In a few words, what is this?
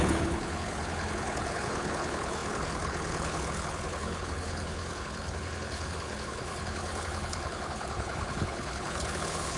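tractor engine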